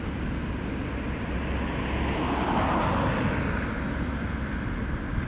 Sound effects > Vehicles
Car 2025-10-27 klo 20.13.00
Field-recording, Car, Finland